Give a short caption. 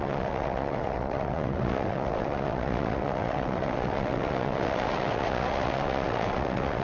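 Motorcycle riding along at a steady speed, its engine noise mixed with wind rushing over the microphone. The sound is loud and steady, with no change in pace.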